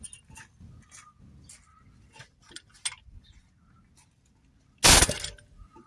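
Pneumatic air hammer with a chisel bit firing one short burst against a seized DPF fuel vaporizer about four and a half seconds in, to shake its thread loose. Before it there are only scattered light metallic clicks.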